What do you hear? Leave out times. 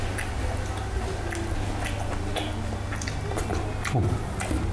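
Close-up eating sounds of a man chewing rice and fish eaten by hand: scattered soft mouth clicks and smacks over a steady low hum.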